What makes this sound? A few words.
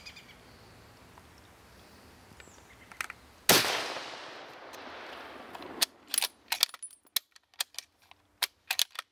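rifle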